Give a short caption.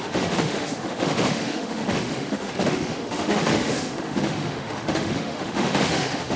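CSX freight train approaching and passing.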